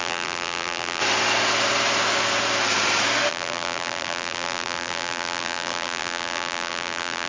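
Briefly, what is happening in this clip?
Semi truck's diesel engine running steadily under load at low speed as the loaded rig crawls through soft, muddy field ground.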